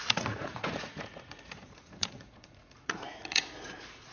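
Scattered clicks, knocks and scrapes of hand work on metal parts of an opened Ford C4 automatic transmission on the bench, with one sharp click about two seconds in and another cluster near three seconds.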